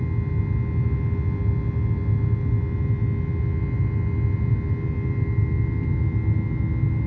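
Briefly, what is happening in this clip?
Inside the cabin of a Boeing 737-800 climbing after takeoff.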